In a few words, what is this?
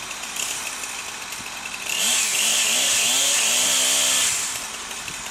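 chainsaw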